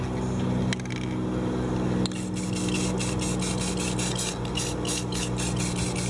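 Aerosol spray paint can spraying black paint in short, repeated hisses from about two seconds in, over a steady low hum.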